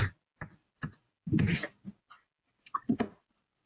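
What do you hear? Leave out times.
Computer mouse clicks and keyboard keystrokes while a number is typed in, about eight short, irregular clicks.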